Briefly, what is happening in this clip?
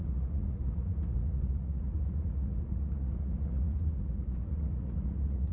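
Volvo FH540 truck running, its 13-litre six-cylinder diesel and the vehicle noise making a steady low rumble.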